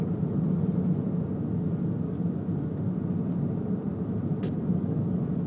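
Steady low rumble of a car driving slowly, heard from inside, with a brief faint tick near the end.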